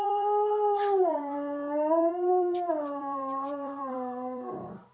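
German Shepherd–Groenendael cross dog howling: one long held howl that steps down in pitch about a second in and again about three seconds in, then fades out near the end with a short breathy sound. A sharp click sounds about a second in.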